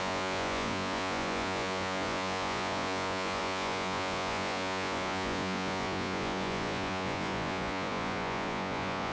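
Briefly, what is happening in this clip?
Steady, loud rush of wind noise on the microphone of a camera riding on a moving motorcycle, a Honda CBR250R at road speed.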